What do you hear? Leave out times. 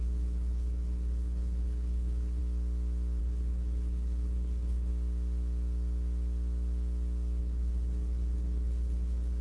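Loud, steady low electrical mains hum with a stack of evenly spaced overtones, unchanging throughout.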